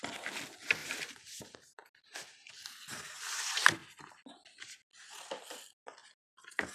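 Cardboard mailer packaging rustling and scraping as it is handled, in irregular bursts, with a sharper click about three and a half seconds in and another near the end.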